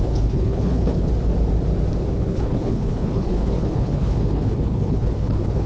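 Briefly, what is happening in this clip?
Ferry's diesel engines running steadily under way, a loud, constant low drone with a steady hum.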